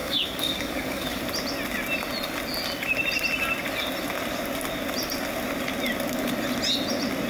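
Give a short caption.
Fan brush dabbing and stroking acrylic paint on a stretched canvas: a soft, irregular patter and scratch of bristles.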